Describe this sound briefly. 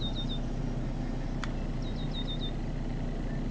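A vehicle engine idles steadily as a low hum.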